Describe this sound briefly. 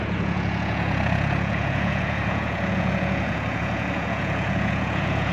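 John Deere 5310 tractor's three-cylinder diesel engine running steadily as it drives a rotavator through flooded paddy mud.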